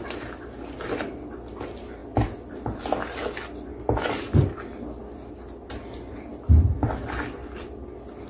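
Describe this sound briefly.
Fritter batter being mixed in a bowl: soft wet stirring sounds with irregular light taps and clinks of the utensil against the bowl.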